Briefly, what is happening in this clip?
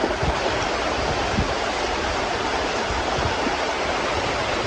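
A shallow, fast mountain stream rushing over stones and boulders, a steady, even wash of white water.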